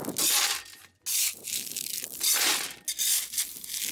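Steel shovel blade scraping and digging into a pile of small rounded gravel, the stones crunching and rattling, in a few separate scoops.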